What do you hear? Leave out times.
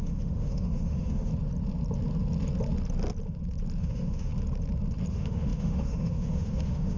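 Steady loud rumble of wind and rolling noise on a cyclocross bicycle's onboard camera.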